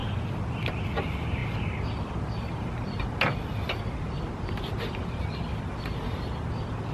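Steady low background rumble with faint bird calls, and a single sharp tap about three and a half seconds in.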